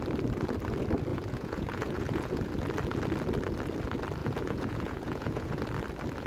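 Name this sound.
rain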